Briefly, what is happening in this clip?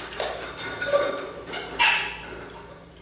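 Water splashing and sloshing in a large washbasin as an infant monkey is bathed, with irregular splashes from a hand and from the monkey being dipped into the water.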